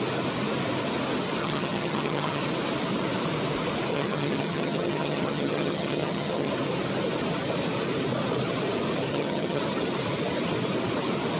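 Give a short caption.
A shallow rocky stream running: a steady, even rush of water.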